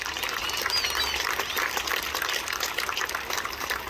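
Audience applauding: many hands clapping irregularly and steadily all the way through.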